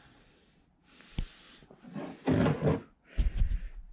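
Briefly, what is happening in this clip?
A metal lathe gearbox shaft handled against its bracket and laid on a wooden workbench.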